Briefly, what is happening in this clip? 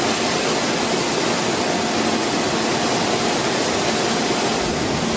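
Steady rushing din of a hot steel rolling mill as a glowing slab runs along the roller table.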